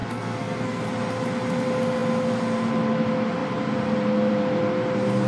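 Kintetsu electric train running, heard inside the passenger car: steady rail and wheel noise with a steady motor hum, slowly getting louder.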